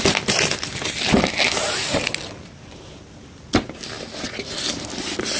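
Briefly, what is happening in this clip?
Plastic shrink-wrap being torn and crinkled off a cardboard box.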